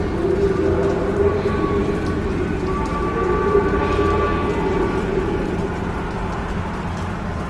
Slava Metreveli St, T'bilisi, Georgia - Rugby at Tbilisi Dinamo Stadium
Georgia national rugby team is winning Europe Championship 2022. It is raining and drizzling.
External perspective of the stadium.
IRT Cross, AE5100, Zoom F6.
20 March 2022, 19:30